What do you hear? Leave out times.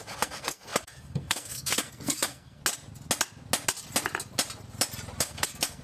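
Hand hammer striking a steel knife blade forged from a rusted chainsaw bar on a small anvil.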